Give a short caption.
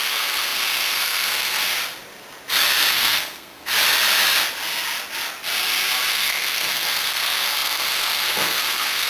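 LEGO Technic caterpillar-track vehicle driven by Power Functions motors: motor whine with plastic gears and tracks clattering.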